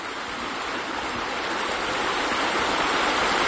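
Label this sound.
water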